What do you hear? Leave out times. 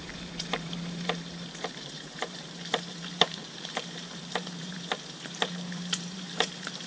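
Kitchen knife slicing a carrot into thin half-rings on a cutting board.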